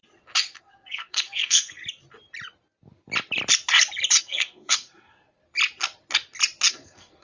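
Pet budgerigars chirping: a quick, irregular run of short, sharp chirps and squawks, with a couple of brief pauses.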